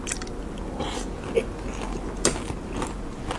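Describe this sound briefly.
Close-miked chewing and biting by a person eating a mouthful of raw shrimp and spicy papaya salad, with irregular wet crunches and mouth clicks throughout.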